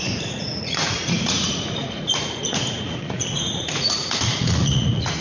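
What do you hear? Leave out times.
Badminton doubles rally: rackets striking the shuttlecock in quick succession, with sneakers squeaking on the court floor between the hits.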